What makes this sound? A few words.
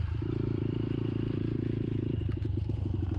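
dirt bike engine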